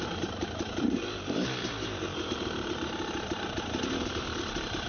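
KTM 300 EXC two-stroke enduro motorcycle engine running at low revs as the bike is ridden slowly to a stop, with a brief rise and fall in engine pitch about a second in, then idling.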